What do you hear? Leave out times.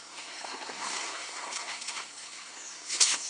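African elephant feeding on grass: irregular bursts of rustling and tearing as the trunk and forefoot work the turf.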